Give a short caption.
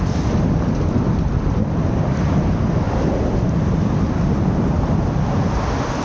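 Steady, rumbling wind noise buffeting the microphone, with no distinct events in it.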